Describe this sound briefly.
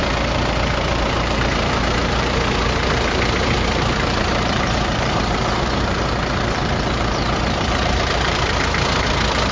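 Isuzu Elf light truck's engine idling steadily.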